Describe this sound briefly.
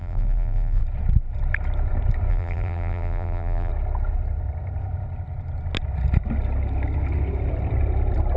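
Water heard through an underwater camera beside a boat hull.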